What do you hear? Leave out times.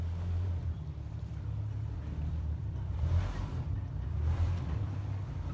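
Jeep engine running at low speed with a steady deep rumble as the vehicle creeps forward.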